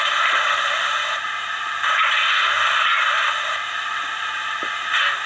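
Howes of Oxford sound decoder in a Hornby OO scale 'Merchant Navy' model steam locomotive, playing the hiss of a standing steam engine through the model's small speaker. The hiss swells into louder surges about two seconds in, again around three seconds, and once more near the end.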